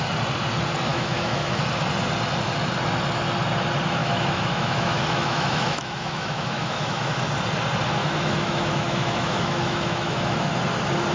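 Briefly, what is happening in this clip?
Claas Jaguar 970 forage harvester's MAN V8 diesel running steadily under load while the machine chops sorghum. A heavy, steady drone carries a faint steady whine above it.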